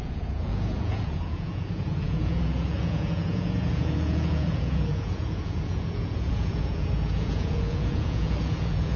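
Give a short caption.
Cabin sound of a VDL SB200 Wright Pulsar 2 single-deck bus under way: a continuous low engine and road drone with a faint whine that shifts slightly in pitch, and a few short knocks and rattles from the body.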